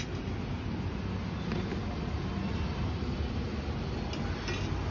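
A steady low rumble, with a few light clinks of a steel ladle and plate near the start and again about four seconds in.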